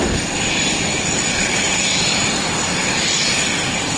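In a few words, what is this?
aircraft engine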